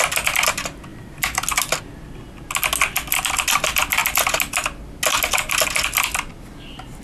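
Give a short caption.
Typing on a computer keyboard in quick runs of keystrokes.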